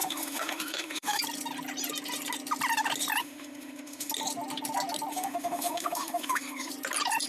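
Soup being served from a saucepan into a bowl: a ladle knocks against the pan and bowl a few times, with liquid dripping and pouring between the knocks, over a steady low hum.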